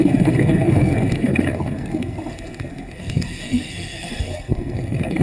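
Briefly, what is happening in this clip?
Scuba regulator breathing heard underwater.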